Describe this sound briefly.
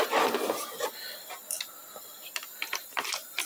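Light clicks and taps of hard plastic parts being handled: a transmission solenoid block and its control-module plate knocking together and against a plastic tray.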